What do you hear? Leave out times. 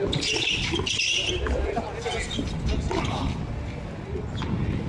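Frontón a mano rally.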